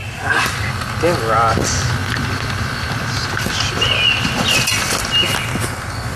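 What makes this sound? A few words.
outdoor ambience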